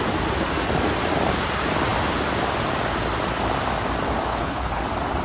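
Ocean surf breaking and washing up the beach: a steady rushing noise with no clear individual crashes.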